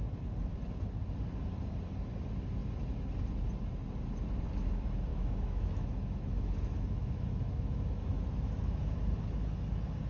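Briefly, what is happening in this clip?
Steady low rumble of a semi-truck's engine and tyres heard from inside the cab while driving at highway speed.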